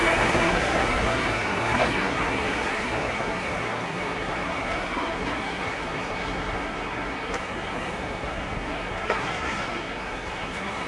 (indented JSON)
{
  "title": "Kaohsiung Station - Train traveling through",
  "date": "2012-03-29 17:05:00",
  "description": "Train traveling through, Sony ECM-MS907, Sony Hi-MD MZ-RH1",
  "latitude": "22.64",
  "longitude": "120.30",
  "altitude": "5",
  "timezone": "Asia/Taipei"
}